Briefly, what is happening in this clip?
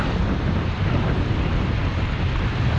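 Steady, loud rushing noise of travelling with traffic, wind and road or engine noise blended together.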